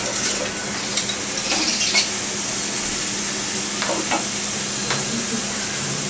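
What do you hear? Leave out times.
Curry masala paste sizzling steadily in oil in a metal karahi, with a few short scrapes and taps of a metal spatula against the pan.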